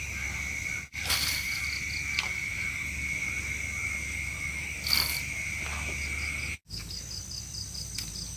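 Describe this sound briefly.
Insects chirping and buzzing.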